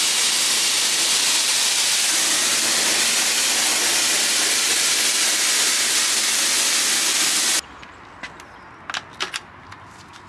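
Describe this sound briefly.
A trigger spray bottle spritzing in quick repeated squirts.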